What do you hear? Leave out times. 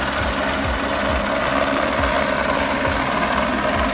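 Helicopter hovering low over the sea, its engine and rotor running steadily.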